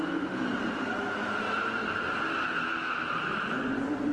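A Dodge Charger doing donuts, its rear tyres squealing in one long steady screech over the engine held at high revs; the squeal fades out near the end.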